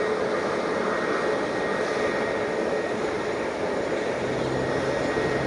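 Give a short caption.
Airbus A320neo's Pratt & Whitney PW1100G geared turbofan engines running at taxi power as the airliner taxis past: a steady rush of engine noise with a high, even whine.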